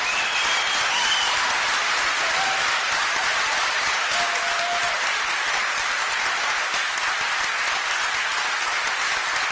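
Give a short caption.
Large audience applauding steadily.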